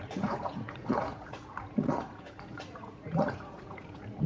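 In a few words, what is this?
water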